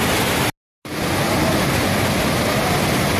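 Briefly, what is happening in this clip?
Loud, steady rush of a hillside waterfall and stream in full spate, swollen with a lot of water.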